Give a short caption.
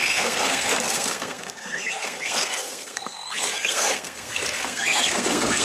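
Arrma Senton 3S BLX RC short-course truck driving hard: the whine of its brushless motor and gears rises and falls in pitch as the throttle is worked. Under it is the noisy crunch and spatter of the tyres on wet dirt.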